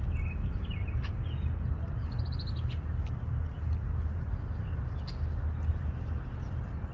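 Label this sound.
blackbird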